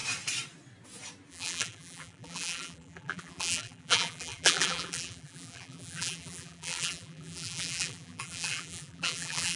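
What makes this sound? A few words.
hand tool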